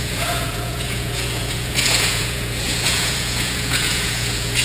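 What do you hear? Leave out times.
Indoor ice rink during a hockey game: a steady low hum with faint distant voices.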